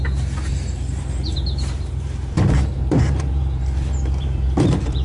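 Three knocks as a wooden beam of an overhead timber frame is grabbed and handled: two close together about halfway through and one more near the end. Small birds chirp faintly, over a steady low hum.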